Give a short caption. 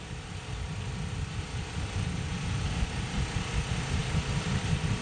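Jet truck's jet engine running with its afterburner lit.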